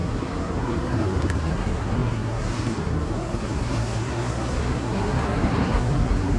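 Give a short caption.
Ocean surf breaking against the rocks below, mixed with wind buffeting the microphone: a steady rushing noise with a low rumble.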